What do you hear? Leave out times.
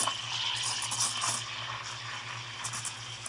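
Rocket Espresso R58 steam wand being purged.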